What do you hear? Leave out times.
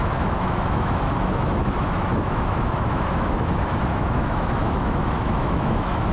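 Steady wind rushing over the camera microphone at riding speed, with the Honda CB400 Super Four's 399 cc inline-four engine running underneath.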